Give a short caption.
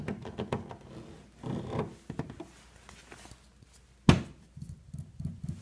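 Objects handled close to the microphone on a hard surface.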